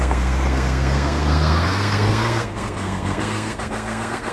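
Isuzu D-Max pickup's engine pulling through deep mud under a loud rushing noise of tyres churning mud, its pitch rising as it revs up about halfway through. The sound drops suddenly a little under three seconds in, leaving the quieter engine and scattered clicks.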